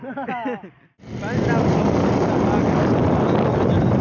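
A man's voice in the first second, then, after an abrupt cut, loud rushing wind on the microphone and running noise from a moving motorcycle carrying riders, with voices over it.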